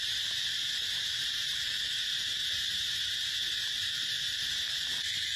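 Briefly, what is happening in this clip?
Steady, high-pitched insect chorus droning without a break, with a few faint soft clicks.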